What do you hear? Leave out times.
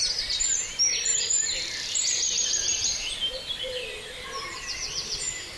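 Birds chirping in the background, a dense run of many short high calls throughout.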